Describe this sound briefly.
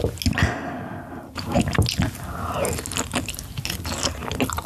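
Close-miked chewing of raw tuna sashimi.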